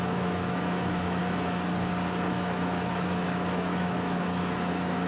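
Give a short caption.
Steady background hum and hiss with a constant low tone and a higher tone, unchanging throughout; no speech.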